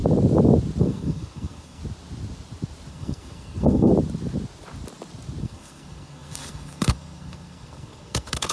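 Footsteps on grass and cloth rustling close to the microphone: low thuds near the start and about three and a half seconds in, then a few short sharp noises and a second-long rustle near the end.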